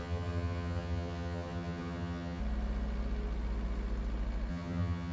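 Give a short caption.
Diesel engine of a light dump truck running steadily while its tipper bed is raised to dump soil.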